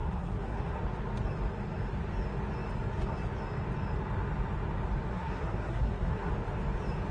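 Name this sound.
exhaust leak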